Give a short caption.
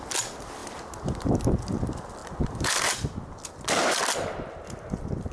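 A Winchester SXP pump-action shotgun firing 36-gram number 4 cartridges in a rapid string.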